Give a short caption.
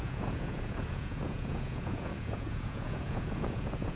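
Suzuki Gixxer 155's single-cylinder engine running steadily while the bike rides at low speed, under a heavy rumble of wind on the microphone.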